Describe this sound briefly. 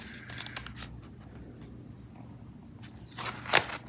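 Stiff magazine-collage pages of a coil-bound glue book being turned by hand: paper rustling and crinkling, with scattered sharp snaps and flaps as pages flip over.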